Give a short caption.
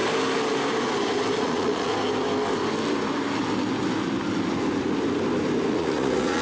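A field of open wheel modified race cars running laps, many engines at racing speed rising and falling in pitch as they pass.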